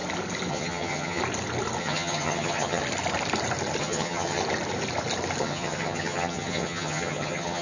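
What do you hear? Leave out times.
Decorative elephant-head indoor water fountain running, its water spilling from a shell-shaped bowl and splashing steadily into the basin below, over a steady low hum.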